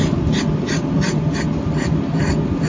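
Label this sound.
pencil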